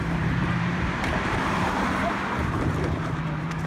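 Road traffic at a level crossing: a car's steady low engine hum with tyre noise that swells in the middle and slowly fades.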